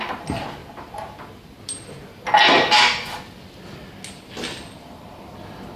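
Metal clinks and knocks of bolts just removed from the fan's bearing mount being handled, with two louder clanks close together about two and a half seconds in and a few light ticks after.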